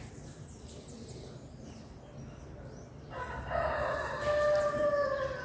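A rooster crowing once: a single drawn-out crow of about two and a half seconds, starting a little past halfway through.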